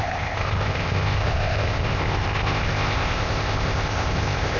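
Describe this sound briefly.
Ford 6610 tractor's four-cylinder diesel engine running as the tractor is driven slowly, heard from inside its cab.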